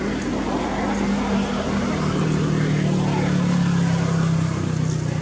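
A motor vehicle engine running with a steady low hum that grows louder about one and a half seconds in and eases off near the end, as if passing by.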